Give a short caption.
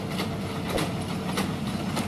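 Diesel engine of a Hitachi Zaxis 210F amphibious excavator running steadily as the machine travels on its pontoon tracks.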